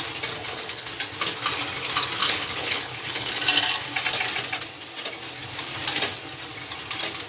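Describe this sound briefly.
LEGO Technic great ball contraption modules running in a loop: plastic balls clatter and click continuously through the conveyors, steppers and tippers over the steady whir of the motors and gear trains.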